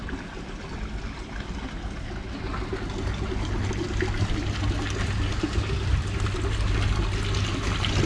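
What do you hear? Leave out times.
Water pouring and trickling, over a steady low hum.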